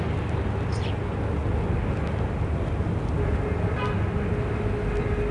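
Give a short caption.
Steady low rumble of background ambience.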